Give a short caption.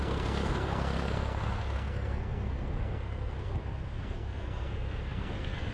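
Wind rushing over the microphone of a bike-mounted camera, with mountain bike tyres rolling on a dirt road. The noise runs steadily.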